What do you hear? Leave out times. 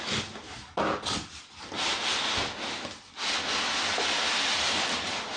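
Cardboard box sleeve being worked off a polystyrene foam box: cardboard rubbing and scraping against the foam.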